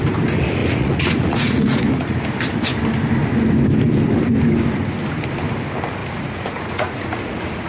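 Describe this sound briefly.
Rain falling steadily during a thunderstorm, with scattered sharp drop ticks.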